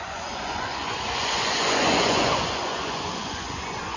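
Small sea waves washing up onto a sandy shore, one wash swelling to its loudest about halfway through and then fading back.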